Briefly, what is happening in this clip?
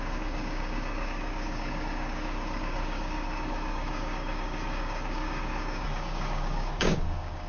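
JCB 3DX backhoe loader's diesel engine started with the key: a steady high beep sounds first.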